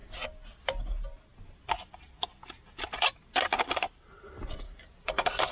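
Hard plastic clicks and scrapes as the round gauges are handled and shifted in a Volvo 240 three-dial accessory gauge pod. The clicks come irregularly, in quick runs about two and a half to three and a half seconds in and again near the end.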